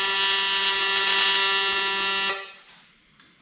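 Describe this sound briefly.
Electric welding arc running steadily, a loud buzz with a hiss, as steel brackets are welded.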